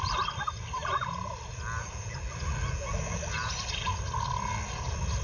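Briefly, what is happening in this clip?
African lions growling and grunting low, with wavering moaning calls, as lionesses and cubs press around the pride male.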